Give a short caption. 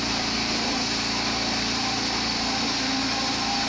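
Gas-engine pressure washer running steadily while its jet blasts mud and soil out of a trench, a constant engine drone with spray hiss over it.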